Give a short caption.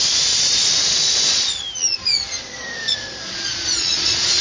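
High-speed dental air-turbine handpiece whining as its bur cuts a tooth. Its pitch drops as the bur bears on the tooth.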